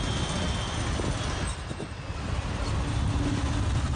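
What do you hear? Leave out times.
Busy street traffic: engines running, with horns sounding in short honks several times and voices in the background.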